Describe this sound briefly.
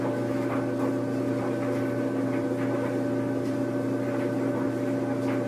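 Washing machine running: a steady motor hum, with faint small ticks of rattle over it.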